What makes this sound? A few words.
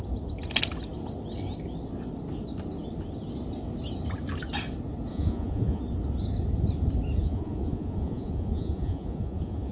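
bird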